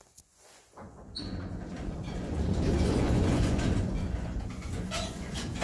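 Shcherbinka (ShchLZ) passenger lift car moving in its shaft: a low rumble that builds over about two seconds after a quiet start and then holds steady as the car travels.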